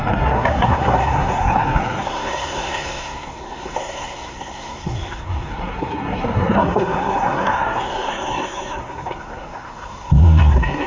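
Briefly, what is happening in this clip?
Scuba diver breathing through a regulator, heard underwater.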